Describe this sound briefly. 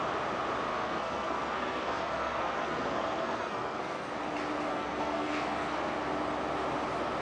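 Loud, steady din of trains standing in a large railway terminus under its train shed roof: a constant rumble and hum carrying a couple of faint steady tones.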